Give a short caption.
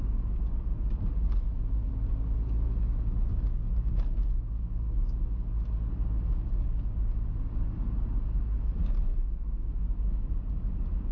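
Car driving along a suburban street: steady low road and engine rumble.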